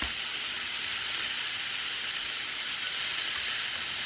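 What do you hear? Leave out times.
Sliced onions, carrots and bell peppers sizzling steadily in a stainless steel skillet, with a metal utensil clinking and scraping against the pan as they are stirred.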